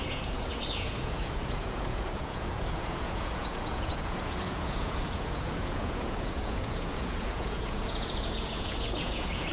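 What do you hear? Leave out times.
Steady rushing ambient noise, like rain or running water.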